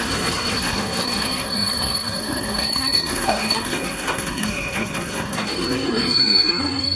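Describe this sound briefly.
Freight train rolling past behind an SBB Cargo electric locomotive.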